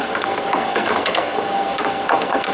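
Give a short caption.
Indian ringneck parakeet's beak nibbling and gnawing at an espresso machine's drip-tray grille: an irregular run of small sharp clicks and taps.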